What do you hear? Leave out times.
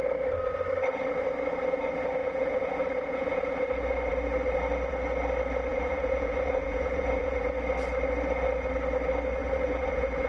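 CNC milling machine spindle running with a steady whine as a small end mill cuts spiral flutes into a tap blank turned on a rotary fourth axis.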